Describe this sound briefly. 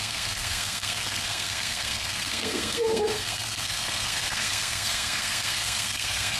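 Chicken thighs in a sugary lemongrass marinade sizzling steadily in hot oil in a wok over medium heat.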